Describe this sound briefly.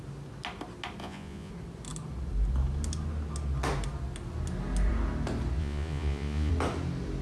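Light clicks and taps of tools being handled on a soldering bench.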